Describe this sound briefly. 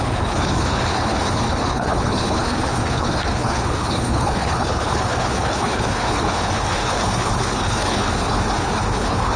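Single-burner propane camp stove running with a steady hiss while fish fries in oil in a skillet.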